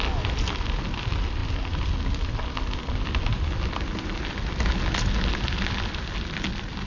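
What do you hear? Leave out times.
Bicycle tyres rolling over a gravel trail, heard through a GoPro: a steady low rumble of wind and vibration on the microphone with scattered crackles from the stones.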